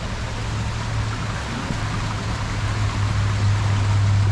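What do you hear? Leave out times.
Steady rushing of a creek and small waterfall.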